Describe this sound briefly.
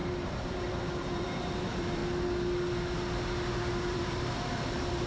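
Steady hum of a standing Amtrak train at an underground platform, led by P32AC-DM locomotive 709, with a held mid-pitched tone over an even rush of machinery noise.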